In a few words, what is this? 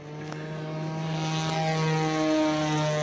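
model airplane engine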